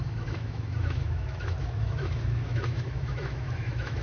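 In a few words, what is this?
lantern pump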